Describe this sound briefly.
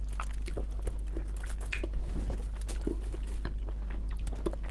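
Close-miked chewing and biting of food eaten by hand, a scatter of small crunchy clicks.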